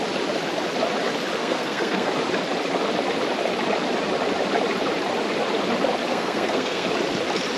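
Water running steadily through a small ditch, an even, continuous rush.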